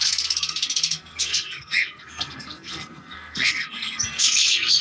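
Indian ringneck parakeets chattering and calling: a rapid pulsed chatter in the first second, scattered short calls after it, and a louder burst of calls near the end.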